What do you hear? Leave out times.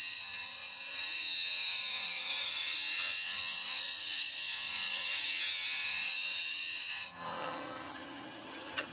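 Bench grinder's CBN wheel grinding a steel woodturning gouge held freehand: a steady gritty hiss of steel on the wheel over the grinder's motor hum.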